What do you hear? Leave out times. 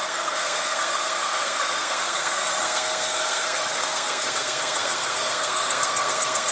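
Bridgeport milling machine running steadily, its spindle and power feed driving a homemade single-point fly cutter in a slow, light skim cut across the deck of Kawasaki S2 350 engine cases, a continuous machine hum with several steady tones.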